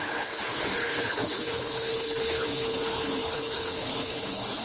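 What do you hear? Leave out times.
Upright vacuum cleaner running steadily, with a constant motor whine. Beneath it a lower tone wavers up and down.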